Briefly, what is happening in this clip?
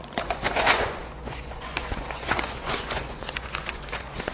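Sheets of paper rustling faintly as they are handled and turned over, in several short bursts with small clicks and shuffles between them.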